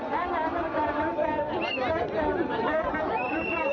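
A dense crowd of people talking and shouting over one another. A steady high-pitched tone comes in near the end.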